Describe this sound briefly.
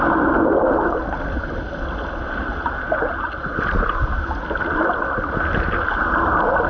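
Water heard underwater: muffled gurgling and sloshing.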